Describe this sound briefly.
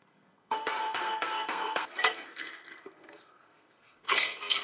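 Hand tools and steel parts clinking and rattling as a pallet truck's handle and pump assembly are taken apart with a ratchet spanner. The sound comes in two bursts: a short one early.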